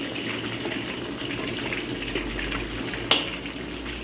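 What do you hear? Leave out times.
Battered pieces deep-frying in hot oil in a stainless steel wok, a steady sizzle. A few sharp clicks come through it as a slotted spoon stirs the pieces against the wok.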